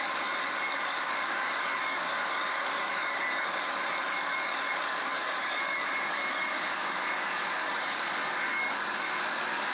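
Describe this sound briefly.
Milling machine running steadily under power, its cutter taking a pass on a scope ring mount: a constant mechanical noise with a steady whine.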